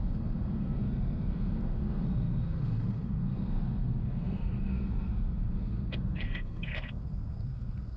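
Steady low rumble of road and engine noise heard from inside a moving car's cabin, with a few short clicks about five and a half to six and a half seconds in.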